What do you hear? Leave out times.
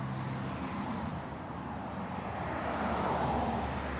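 Road traffic on a bridge: cars driving past one after another on the carriageway just beyond the walkway railing.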